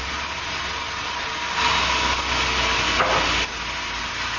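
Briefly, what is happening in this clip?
Band saw mill resawing soft red durian wood into boards. The blade noise swells each time a board is fed through and eases between passes, over the saw's steady motor hum.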